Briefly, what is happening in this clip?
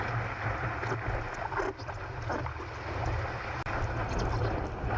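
Wind buffeting the microphone of a board-mounted GoPro, with the rush and splash of whitewater as a surfboard rides a wave.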